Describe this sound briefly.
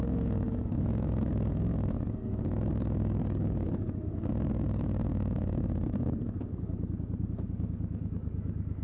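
Triumph Scrambler 1200 XC's 1200 cc parallel-twin engine running under way.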